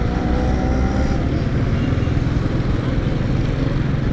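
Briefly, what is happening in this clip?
Small motorcycle engine running amid street traffic noise, a steady dense rumble.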